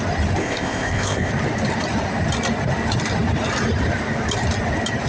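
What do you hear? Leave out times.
Ride noise from inside a moving vehicle crossing a bridge: a steady low rumble with scattered light clicks and rattles.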